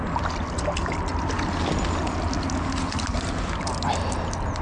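Water sloshing and splashing as a small trout is landed in a long-handled landing net, then water dripping and pattering off the mesh as the net is lifted clear, with a few sharp clicks about three seconds in, over a steady low rumble.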